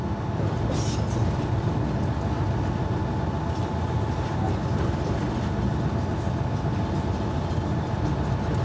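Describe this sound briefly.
Diesel locomotive 401Da-131 running steadily under way on the rails, with a steady low rumble and a thin steady whine over it, heard from its cab.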